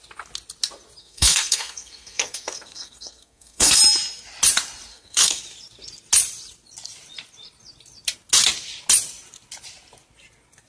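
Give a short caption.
Suppressed gunshots from several shooters firing pistols and rifles: about a dozen irregularly spaced shots, a few of them louder than the rest.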